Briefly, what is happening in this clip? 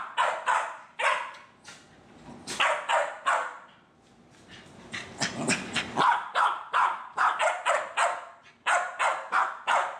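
West Highland white terrier barking in rapid, excited strings of short, sharp barks with brief pauses between runs: playful barking from a play-bow.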